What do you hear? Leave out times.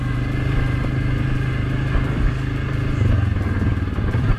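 Suzuki KingQuad 750 ATV's single-cylinder engine running under throttle on a bumpy trail, with knocks and rattles from the machine over the ground.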